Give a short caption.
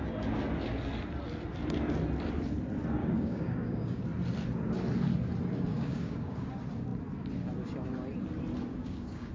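Indistinct voices of several people talking in the background.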